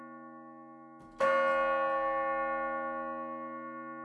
ratingen, kirche peter + paul, dicke märch - ratingen, kirche peter + paul, mittagsglocken
mittagsglocken
soundmap nrw:
social ambiences/ listen to the people - in & outdoor nearfield recordings